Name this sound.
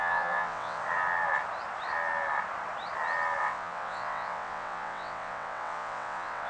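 red deer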